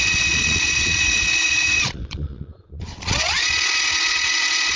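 Panasonic EY75A2 18V brushless impact wrench run free, with no load, in two bursts. First comes a steady high whine for about two seconds that stops. After a short pause a second run starts, its pitch climbing slowly before it holds at speed. The tool is one that runs properly only some of the time, because it is losing power.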